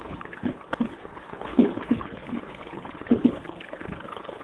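A marker writing on a whiteboard: short, faint, irregular strokes and taps as words are written.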